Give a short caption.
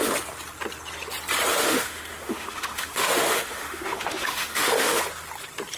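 Water being bailed out of a shallow muddy ditch with a plastic bucket.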